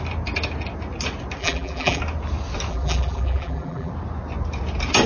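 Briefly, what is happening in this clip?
Small metallic clicks and clacks of the stainless over-centre latch on a Front Runner quick-release awning mount being worked on a roof rack.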